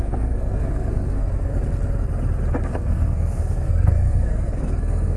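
BMW R 1200 RT motorcycle's flat-twin boxer engine running steadily at low speed.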